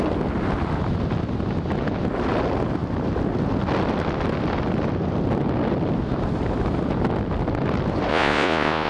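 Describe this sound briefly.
Wind rushing over the camera microphone during a tandem parachute descent under canopy.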